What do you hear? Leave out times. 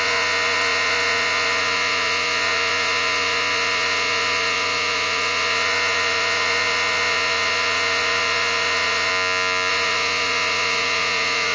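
Electric hair clippers running, a steady buzz that holds constant without a break.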